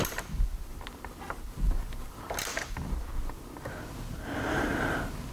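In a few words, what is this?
hand tools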